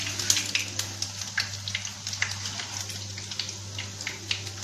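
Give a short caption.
Breaded chicken patties shallow-frying in hot oil in a pan: a steady sizzle with many small crackles and pops.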